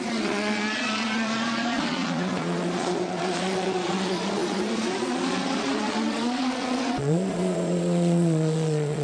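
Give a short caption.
Racing car engine accelerating hard through the gears, its pitch climbing and dropping at each upshift.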